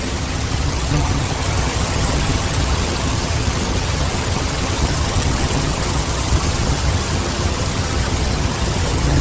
Terschelling, Oosterend - Terschelling, Oosterend opname 2
Its very quiet!